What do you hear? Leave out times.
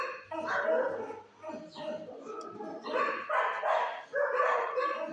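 Several dogs barking over and over in a shelter kennel, a near-continuous run of short barks with only brief pauses.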